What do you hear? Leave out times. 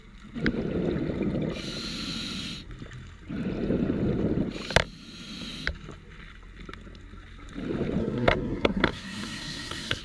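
A scuba diver breathing through a regulator underwater: a hiss on each inhale.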